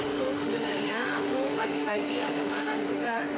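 Loud steady mechanical hum holding one constant low tone, from a machine the speaker takes for a generator.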